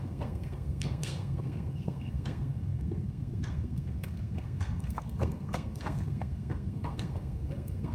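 Young mule's hooves on the soft dirt of an arena floor as it trots around on a lunge line: scattered light ticks, irregular, over a low steady rumble.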